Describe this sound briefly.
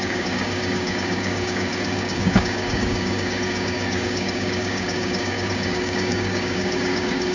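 Milling machine spindle running with an end mill cutting a metal block held in a vise.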